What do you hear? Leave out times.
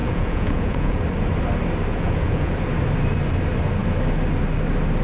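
Steady engine rumble and road noise heard from inside a road vehicle, which rolls to a stop and waits at a red light.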